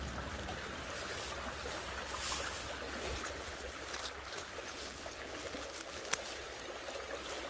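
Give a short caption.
Stream running steadily beside a few sharp snips of scissors cutting wild garlic stems.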